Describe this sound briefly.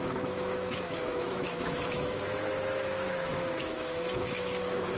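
Bissell bagless upright vacuum running through its hose and crevice tool, sucking up a pile of carpet debris. A steady motor whine dips in pitch and recovers each time the nozzle is pushed into the pile, with repeated crackles and rattles of debris rushing up the hose.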